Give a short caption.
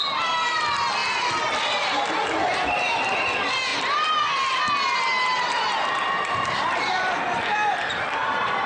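Indoor volleyball game sounds: players' shoes squeaking on the court, ball hits and shouts over a background of crowd chatter.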